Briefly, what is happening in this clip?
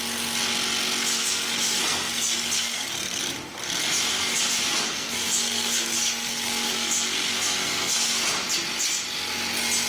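Semi-automatic bag stitching machine running, its sewing head stitching bags one after another with a steady mechanical clatter.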